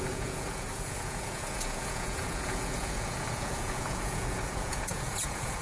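Steady engine and road noise inside a car's cabin as it drives slowly in traffic, with a few faint ticks about two seconds in and again near the end.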